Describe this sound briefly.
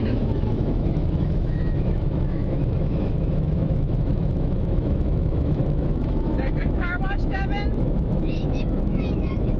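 Steady low rumble of car noise heard inside the cabin as the car leaves the car wash.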